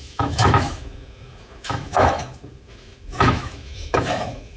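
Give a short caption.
Meat cleaver chopping raw meat and offal on a cutting board.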